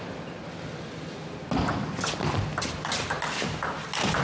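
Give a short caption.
Table tennis rally.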